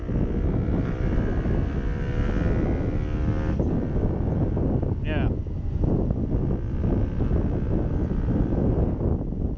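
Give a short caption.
KTM Duke motorcycle riding along a road, heard from the rider's helmet.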